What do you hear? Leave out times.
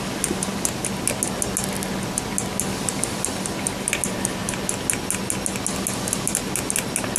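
A thin glass stirring rod ticking against the inside of a small glass beaker as a green-tinted mix is stirred.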